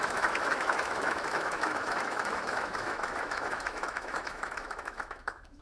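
Audience applauding, a dense clatter of many hands that thins out and stops abruptly near the end.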